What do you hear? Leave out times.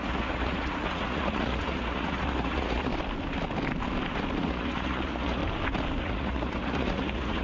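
Steady wind rushing over the microphone of a bicycle moving along a trail, mixed with the rolling noise of its tyres.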